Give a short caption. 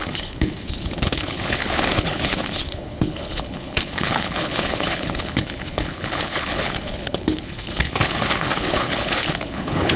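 Hands crushing and crumbling dyed powder blocks and squeezing loose powder: soft crunching and rustling with frequent sharp cracks as pieces break apart.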